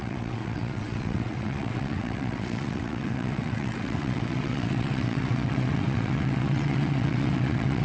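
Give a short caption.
Diesel-electric locomotive hauling a departing passenger train, its engine hum growing steadily louder as it approaches.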